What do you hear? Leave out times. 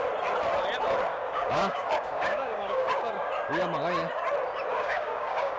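A large pack of dogs barking together, a dense, continuous din of many overlapping voices with no pauses.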